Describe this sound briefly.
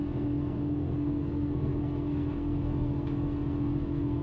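John Deere 4066R compact tractor's diesel engine running steadily under load, driving a flail mower that chews through grass and brush. A loud, even hum that holds its pitch throughout.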